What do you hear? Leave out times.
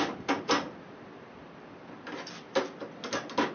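Irregular clusters of sharp metal clanks and knocks as a pipe wrench works a bent steel square-baler rail clamped to a steel bench, bending it straight, over a steady hiss.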